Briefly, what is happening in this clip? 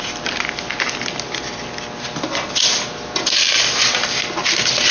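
Paper and a small plastic bag being handled: crinkling and rustling with scattered clicks.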